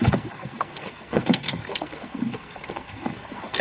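Scattered light knocks and clatter from people and gear moving in a small fishing boat, over faint water and wind noise. Near the end a sudden louder sound sets in, carrying a high steady whine.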